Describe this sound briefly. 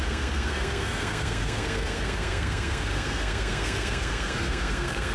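Steady outdoor background noise: a low rumble with hiss, heavy in the low end.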